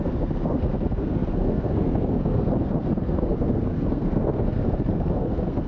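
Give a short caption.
Steady low rumble of a car on the move: wind buffeting the microphone mixed with road noise, with no distinct events.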